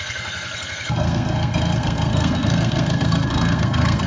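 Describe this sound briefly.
Perkins 4.108 four-cylinder diesel running at idle just after a cold start.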